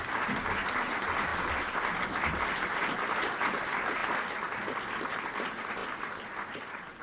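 Audience applauding, a dense clapping that fades away over the last couple of seconds.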